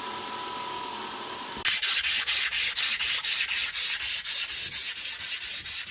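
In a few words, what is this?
hand sanding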